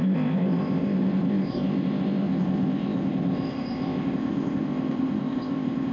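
Taipei MRT metro train running, heard from inside the carriage: a steady rumble with a humming tone that changes pitch about halfway through, then stops near the end as the sound gets quieter.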